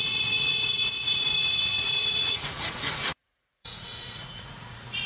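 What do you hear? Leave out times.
Busy street traffic heard from a moving rickshaw.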